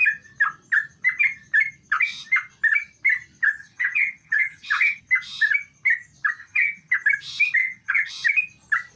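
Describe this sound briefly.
Yellow-vented bulbul (trucukan) singing in a cage.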